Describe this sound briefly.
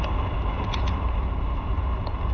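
Motorcycle riding along at a steady pace: engine and road noise under a heavy low wind rumble on the microphone, with scattered light ticks.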